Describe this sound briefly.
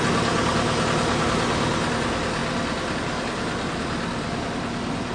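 Diesel engine of a tracked mobile plant running steadily.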